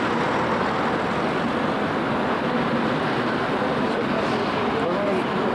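Steady road traffic noise from cars on a city street.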